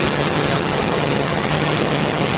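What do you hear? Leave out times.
Floodwater rushing down a dam's overflowing concrete spillway, a loud, steady noise of churning white water.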